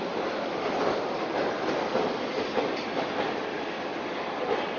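Steady mechanical rumble and clatter of an underground metro station, with faint irregular clicks throughout.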